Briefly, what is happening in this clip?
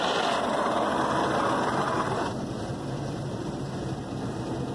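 Car wash top brush spinning over the windshield with water spraying, heard from inside the car.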